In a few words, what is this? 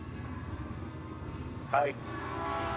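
train horn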